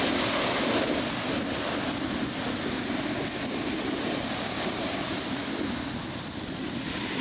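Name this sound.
ocean waves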